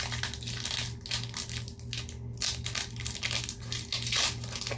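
A foil Pokémon booster pack being crinkled and torn open by hand, with irregular crackles and rips, loudest twice in the second half.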